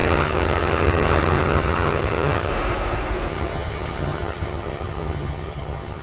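Street traffic: a passing vehicle's rushing noise that slowly fades away, with low rumble underneath.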